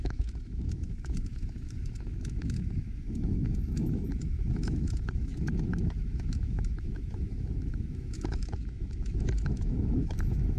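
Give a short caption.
Mountain bike ridden fast over rocky dirt singletrack: a steady low rumble of tyres and wind, with frequent sharp clicks and clatters as the bike rattles over rocks.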